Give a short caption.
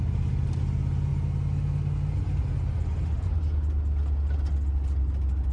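1988 Chevrolet box Chevy driving, heard from inside the cabin: a steady low engine and road drone.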